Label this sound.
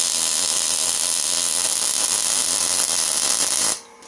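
welder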